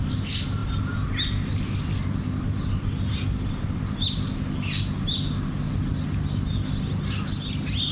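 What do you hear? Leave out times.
Outdoor birdsong: many short chirps and calls from several birds, repeating throughout.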